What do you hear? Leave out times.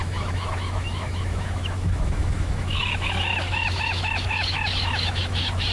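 African jacanas calling.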